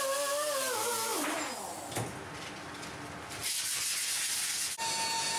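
Rotary grinder with a small abrasive wheel grinding a bronze casting: a whine that wavers in pitch, then quieter scratchy rubbing. About four and a half seconds in it changes abruptly to the steady hiss and hum of a welding arc.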